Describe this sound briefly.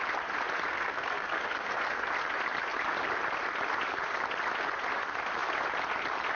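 Audience applauding.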